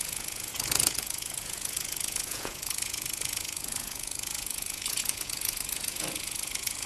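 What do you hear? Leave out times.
Motorised butterfly cat toy running.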